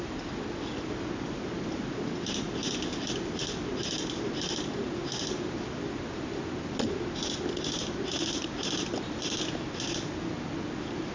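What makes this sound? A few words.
airsoft rifle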